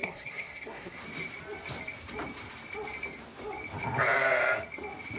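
A sheep bleats once, a short call about four seconds in.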